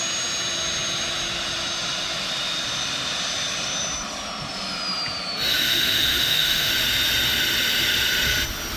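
Homemade turbojet built around a large 100 mm turbocharger running with a steady jet roar and a high turbine whine. The whine slides down in pitch about halfway through and again near the end. The sound turns louder and closer about five and a half seconds in.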